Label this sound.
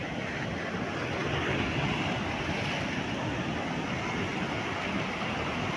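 wind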